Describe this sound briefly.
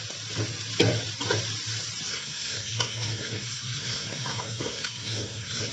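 Sliced okra and onions sizzling in oil in a metal kadai, with a steady hiss. A metal spatula scrapes and clicks against the pan now and then as the okra is stirred.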